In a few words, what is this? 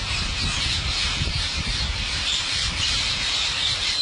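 parakeet flock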